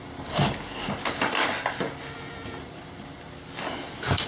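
Hard plastic parts of a Hasbro Transformers Dark of the Moon Deluxe Ratchet figure clicking as they are turned and repositioned by hand: a few short separate clicks, about half a second in and at about a second and a half, then a quick cluster near the end.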